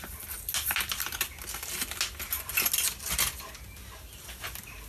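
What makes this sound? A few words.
fishing tackle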